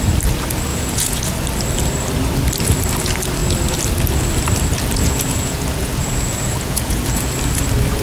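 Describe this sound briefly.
Small lundu catfish wriggling and flapping in a landing net on wet mud.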